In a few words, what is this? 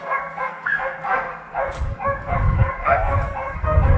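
dog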